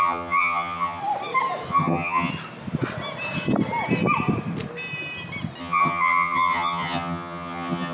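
Kerry Blue Terrier whining and yelping over and over in short, high cries that mostly drop in pitch, the eager whining of a dog straining towards a ball held up out of reach.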